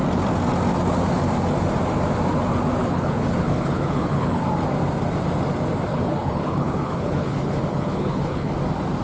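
Diesel bus engines running with a steady low hum amid terminal traffic noise. A faint whine rises and falls twice.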